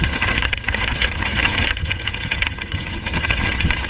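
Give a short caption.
Inside a moving car in heavy rain: rain pelting the roof and windshield over steady tyre and road noise, with a low rumble underneath.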